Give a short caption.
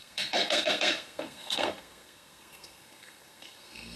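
Plastic dust container and filter parts of an AEG HX6 cordless handheld vacuum being worked apart by hand.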